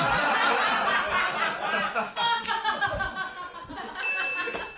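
Loud laughter from men, strongest at first and tapering off toward the end.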